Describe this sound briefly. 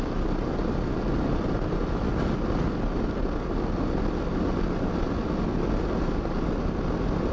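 Kawasaki Versys 650 parallel-twin engine running steadily at highway cruising speed, with a constant rush of wind over the camera microphone.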